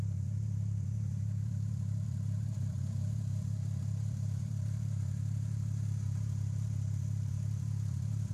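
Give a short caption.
Toyota Supra MK4 twin-turbo straight-six engine idling steadily, with no revving.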